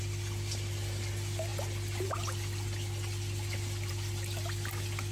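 Water trickling, with a few small drips and plinks, over a steady low hum.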